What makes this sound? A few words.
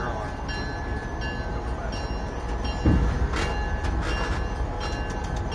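diesel locomotive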